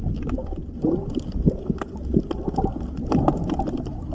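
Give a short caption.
Underwater sound picked up by a submerged camera: a steady low rumble of moving water with many scattered clicks and short low pops.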